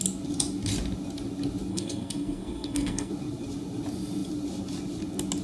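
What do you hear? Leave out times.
HP M150 gaming mouse's buttons clicking: scattered single clicks.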